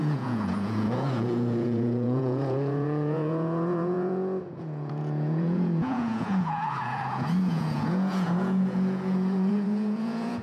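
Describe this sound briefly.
Rally cars' engines revving hard on a special stage. The pitch climbs and falls again and again as the cars accelerate, shift and lift for corners.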